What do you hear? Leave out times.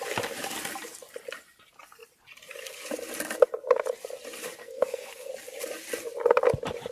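Hand-held bilberry comb raked through low bilberry bushes again and again, each stroke a rustling scrape with berries rattling into its hopper.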